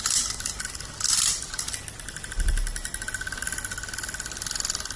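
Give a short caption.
Small electric motor of a battery-powered spinning bird-on-a-wire cat toy whirring with a steady whine, punctuated by a few sharp plastic clicks as the cat grabs the toy bird.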